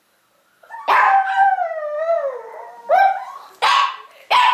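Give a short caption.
Chihuahuas howling.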